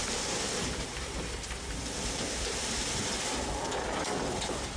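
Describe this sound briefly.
Dump truck unloading soil: the engine runs while earth slides and pours from the raised bed.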